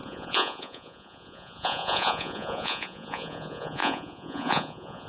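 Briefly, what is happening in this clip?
Metal spatula scraping and tapping against a pressure cooker while chana dal is stirred.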